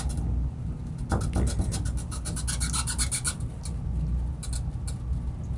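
A cloth rubbing back and forth on a black marker board, wiping off neon marker writing: a run of quick scrubbing strokes, busiest about halfway through, over a low steady hum.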